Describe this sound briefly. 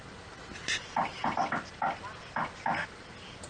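Knocking on a door: a quick run of about seven raps.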